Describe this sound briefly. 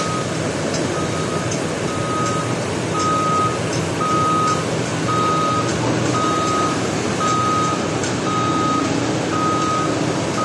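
Sany rotary drilling rig running steadily as it drills a bored pile.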